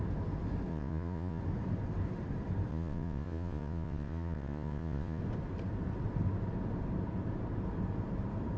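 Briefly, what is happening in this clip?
Steady road and engine noise inside a moving car's cabin, with the tyres running on wet asphalt and a thin steady tone underneath.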